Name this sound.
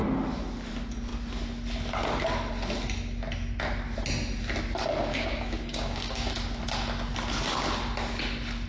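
plastic packet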